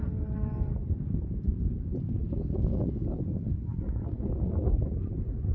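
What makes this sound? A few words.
cattle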